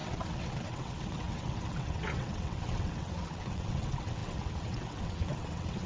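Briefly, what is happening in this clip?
Water running and trickling steadily through a powered Tidy Kitty high banker used for gold clean-up, over a steady low hum.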